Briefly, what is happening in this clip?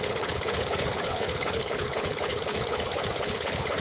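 Cutaway Ford four-cylinder side-valve engine running steadily.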